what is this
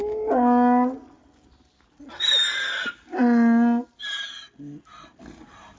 Sound effects > Animals
ANMLHors-Samsung Galaxy Smartphone, CU Donkey, Braying Nicholas Judy TDC
A donkey braying. Recorded at Hanover Pines Christmas Tree Farm.
braying, donkey